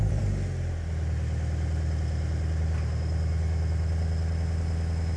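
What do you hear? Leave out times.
2013 Scion FR-S's 2.0-litre flat-four boxer engine, heard through a newly fitted PTUNING DS-325 stainless-steel exhaust, starting for the first time: brief cranking.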